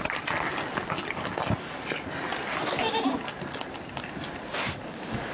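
A goat bleats briefly about two and a half seconds in, amid rustling and light knocks as goats move about in hay.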